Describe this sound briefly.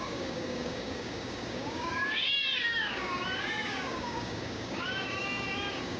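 A calico cat and a tabby-and-white cat yowling at each other in a standoff, long wavering calls that rise and fall in pitch, about five of them in turn. This is the threat yowling of two cats squaring off before a fight, with no blows yet.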